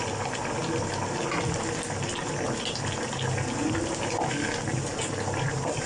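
Masala with goat brains and bones sizzling and bubbling in an open aluminium pressure cooker as it is fried down (bhuna), with a wooden spatula stirring it and a few soft taps against the pot.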